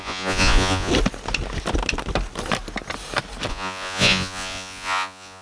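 Irregular clicks, knocks and rustling of hands working an aluminum aftermarket gas pedal onto its accelerator rod, metal parts tapping and scraping against the floor carpet.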